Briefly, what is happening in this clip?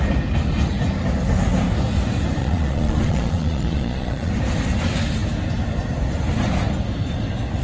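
Union Pacific intermodal freight train of double-stacked container cars rolling past close by: a steady loud rumble of wheels on rail, with repeated clacks as the wheels pass over rail joints.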